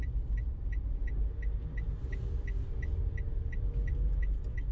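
A car's turn-signal indicator ticking about three times a second, signalling a left turn, over the steady low rumble of the engine and tyres heard inside the cabin.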